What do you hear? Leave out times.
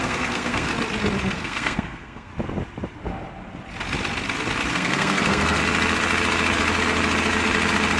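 Ship's horn sounding two long blasts.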